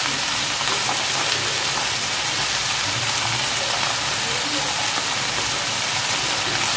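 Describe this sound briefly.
Chicken pieces sizzling as they fry in a hot wok, turned now and then with a wooden spatula that gives small scraping clicks against the pan.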